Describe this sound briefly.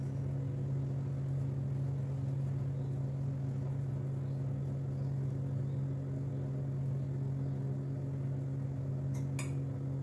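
Steady low machine hum.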